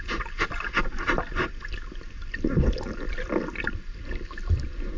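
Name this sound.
water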